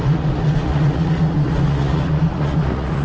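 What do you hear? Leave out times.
Motor vehicle running.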